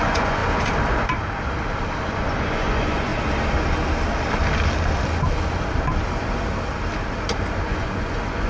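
Steady road-traffic noise from cars and a truck passing on a busy multi-lane road, with a low engine rumble throughout and a few short clicks.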